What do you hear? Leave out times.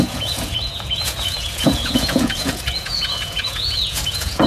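Raw fish paste slapped into a stainless steel bowl by gloved hands as it is beaten to make it sticky, giving a few dull thuds.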